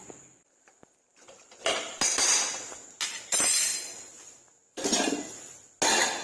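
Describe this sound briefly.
A metal spoon stirs and scrapes chopped vegetables in a stainless steel pressure cooker, with sharp clinks of metal on metal against the pot.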